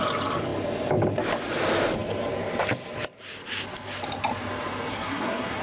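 Water being poured into a drinking glass, with a short break in the pour a little past halfway.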